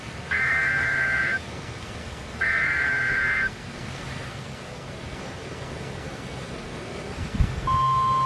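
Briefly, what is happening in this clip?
NOAA Weather Radio sending an Emergency Alert System alert.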